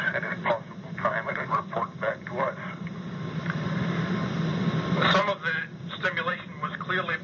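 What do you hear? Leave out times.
Speech only: a recorded telephone conversation between two men, their voices thin over a steady line hiss.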